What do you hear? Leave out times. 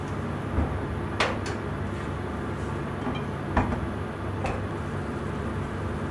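Pot of beef tendon and daikon simmering on a gas hob, a steady bubbling hiss.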